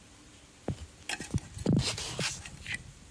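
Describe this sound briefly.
Hands handling a plastic computer cooling fan from a power supply: irregular clicks, taps and rattles of the plastic blades and frame.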